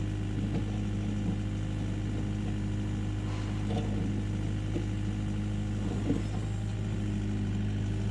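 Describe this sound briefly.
LiuGong hydraulic excavator's diesel engine running steadily while the boom and bucket draw in through the soil.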